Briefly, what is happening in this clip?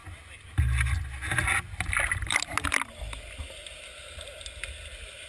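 Action camera being handled and dipped into marina water.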